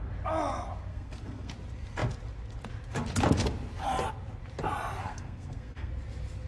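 Action-film fight sounds: a man's strained grunts and heavy breaths with a few sharp knocks and thuds, over a steady low mechanical hum.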